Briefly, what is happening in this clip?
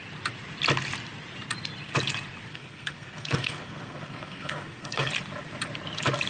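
Half-inch hydraulic ram pump cycling.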